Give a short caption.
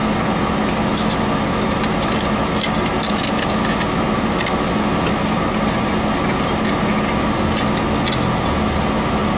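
Light metal clicks and clinks of a screwdriver, small screws and nuts as a wire fan guard is screwed onto a thin aluminium project box.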